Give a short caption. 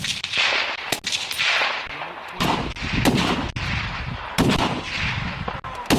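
Sniper rifles, among them the .50-calibre M107, firing single shots in turn: about ten sharp cracks at uneven intervals, each trailing off in a long echo.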